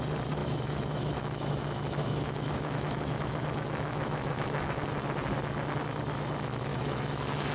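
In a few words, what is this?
quadcopter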